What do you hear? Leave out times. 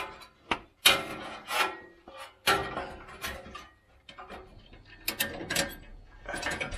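Socket ratchet clicking in quick runs as the new shift cable is bolted to its bracket at the transmission, mixed with metal scraping and knocks from the tools and parts.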